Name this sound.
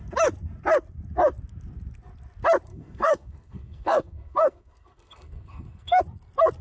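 dog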